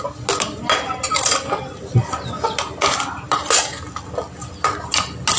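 Metal spoon clinking and scraping against a metal bowl while a wet bait mix of wasp larvae and egg white is stirred, in irregular clicks, about two a second.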